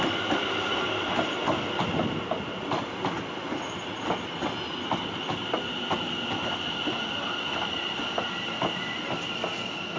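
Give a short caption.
London Overground Class 710 electric multiple unit running past. Its wheels click rhythmically over the rail joints.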